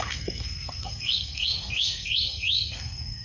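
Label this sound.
bird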